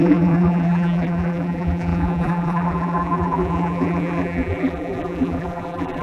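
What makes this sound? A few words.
road traffic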